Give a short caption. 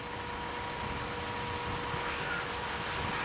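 Wind buffeting the microphone outdoors.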